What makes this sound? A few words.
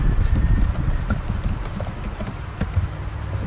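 phone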